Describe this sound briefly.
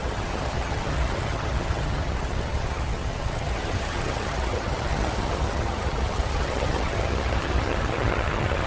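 River water rushing over a low weir, a steady full rushing.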